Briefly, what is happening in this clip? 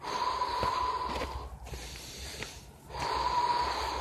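A man breathing hard.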